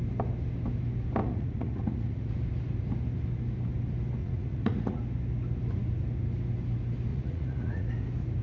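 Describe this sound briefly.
Steady low hum in the background, with a few sharp clicks and knocks of hard plastic as the air filter housing cover is pushed and worked into place by hand.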